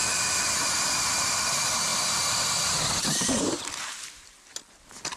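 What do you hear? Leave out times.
Cordless DeWalt drill driving an ice auger through lake ice: a steady motor whine with the noise of the blade cutting ice.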